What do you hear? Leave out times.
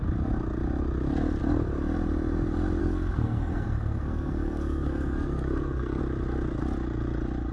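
Dirt bike engine running steadily.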